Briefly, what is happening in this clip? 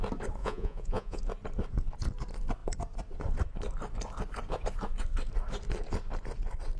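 Close-miked biting and crunchy chewing of a bamboo shoot, with its fibrous layers pulled apart by hand between bites. Dense crisp crackles throughout.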